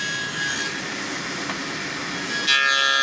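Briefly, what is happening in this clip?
SawStop table saw with a dado stack cutting half-inch finger-joint slots in a wooden box side on a sled jig.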